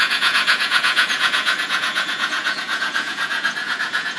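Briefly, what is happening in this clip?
Model 4-4-0 steam locomotive and its train running along the layout track: a steady whirring of the electric motor, gearing and wheels on the rails.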